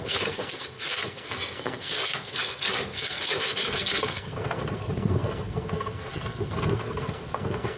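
Repeated rough rasping scrapes that stop about four seconds in. They are followed by a low rumbling crunch of wheels on gravel as a wheelie bin is wheeled across the yard.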